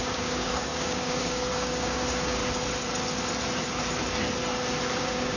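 Coal belt conveyor running: a steady mechanical noise with a constant low hum.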